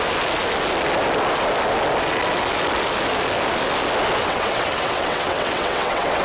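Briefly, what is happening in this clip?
Steady, loud rush of wind and rough sea heard from the open deck of a car ferry in choppy water.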